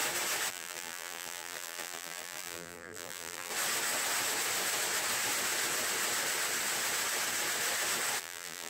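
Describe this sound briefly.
Split moong dal being sifted by hand in a plastic sieve: a steady rustling hiss of dry grains shaking and sliding over the mesh.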